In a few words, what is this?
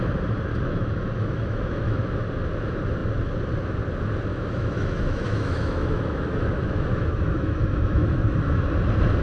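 motorbike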